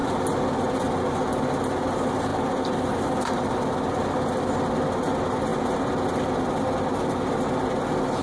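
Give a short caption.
Steady mechanical hum.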